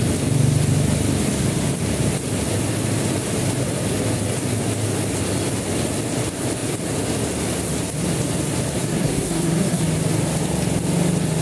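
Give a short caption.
Heavy tropical downpour: a loud, steady hiss of rain pelting the road and nearby roofs.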